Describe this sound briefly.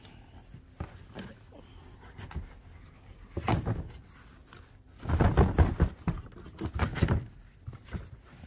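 Packing tape being pulled off a cardboard shipping box and the flaps opened by hand.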